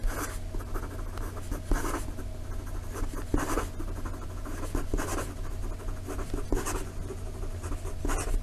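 Steel fountain pen nib scratching across notebook paper in fast, looping strokes: a run of short, irregular scratches, about one every second.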